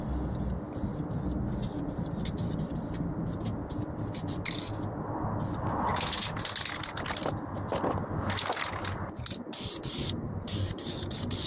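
Aerosol can of rust-barrier paint hissing in short bursts, several times over, with a few sharp clicks and a steady low hum underneath.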